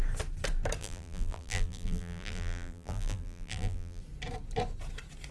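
Tarot cards being shuffled and handled: a run of quick papery clicks and snaps, busier at first and thinning out towards the end.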